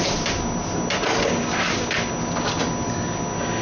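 Handling noise as a paintball marker is fetched and picked up: a rustle followed by a few light clicks and knocks in the first two seconds, then only faint shuffling.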